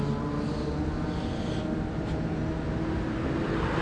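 Road traffic: a vehicle engine running steadily, with a car passing close by near the end.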